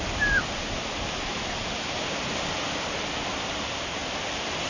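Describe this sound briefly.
Steady rush of water.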